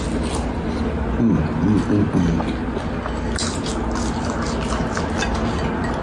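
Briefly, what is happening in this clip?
Close-up eating of sesame-sauced chicken wings: wet chewing and biting with scattered sharp clicks and smacks.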